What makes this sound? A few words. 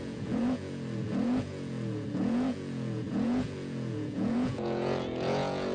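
car engine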